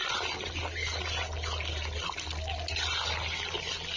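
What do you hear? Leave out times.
Vegetable curry simmering in an iron kadai, stirred with a metal spatula that knocks against the pan a few times.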